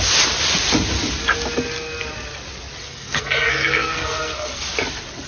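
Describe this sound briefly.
Newborn calf bleating.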